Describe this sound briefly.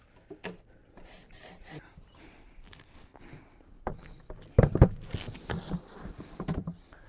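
Scattered small clicks, knocks and rubbing from seed plates and hopper parts of a garden row planter being handled.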